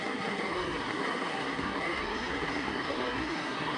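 Propane torch flame burning with a steady hiss as it heats a brass-to-stainless joint for silver brazing.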